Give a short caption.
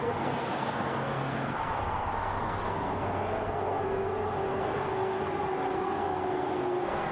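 Heavy trucks with trailers passing at road speed: diesel engine drone and tyre roar.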